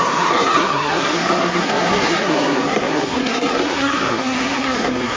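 Twin Mercury 225 hp outboard motors running at speed, a steady drone that shifts in pitch partway through, over the rush of wake and spray.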